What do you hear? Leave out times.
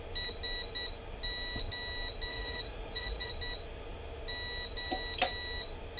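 Grove Beginner Kit's built-in buzzer beeping Morse code, driven by a PWM square wave at 33% duty cycle.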